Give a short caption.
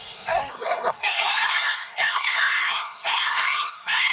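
Dog barking and yelping in a string of short, high-pitched calls, one after another, as it goes at a stuffed toy tiger.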